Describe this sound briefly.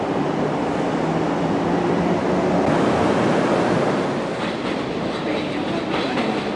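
Kintetsu electric commuter train running along a station platform.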